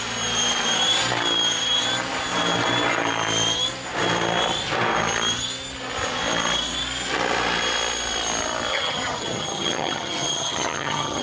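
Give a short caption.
Radio-controlled model helicopter in flight: a steady high motor and rotor whine, with the rotor sound swelling and fading in waves as the helicopter passes to and fro.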